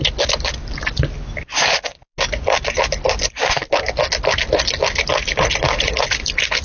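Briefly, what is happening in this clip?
Close-miked chewing of raw fish slices.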